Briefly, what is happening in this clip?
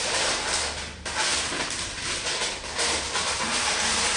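A sheet of paper rustling and crinkling as it is pressed into an air fryer basket, with light knocks of handling.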